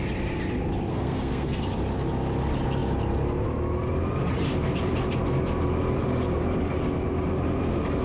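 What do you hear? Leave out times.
Racing go-kart engine running hard.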